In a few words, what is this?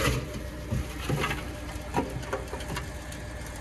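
heavy machinery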